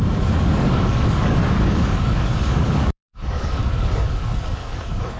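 Wind buffeting the camera's microphone: a loud, steady deep rumble with hiss above it. It drops out to silence twice for a moment, at the very start and about two and a half seconds in.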